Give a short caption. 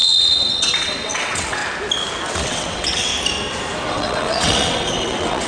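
Basketball being dribbled on a wooden court in a large hall, under players' shouts and chatter.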